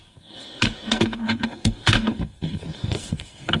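A few irregular small metal clicks and knocks as a manual sunroof crank is handled and screwed into the sunroof motor of a 1989 Porsche 911 Carrera 964.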